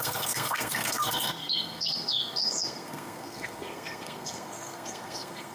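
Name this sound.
trickling water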